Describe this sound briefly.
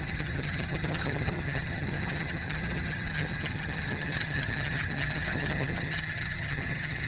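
Motorcycle engine running at low, steady revs on a dirt track, its pitch rising and falling a little, with wind noise on the microphone and scattered sharp knocks from the bumpy surface.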